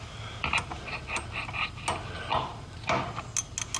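Irregular metallic clicks and clinks of a 1 1/8-inch socket being handled and fitted onto the plastic hydro filter cap, a few spaced clicks and then several quicker ones near the end.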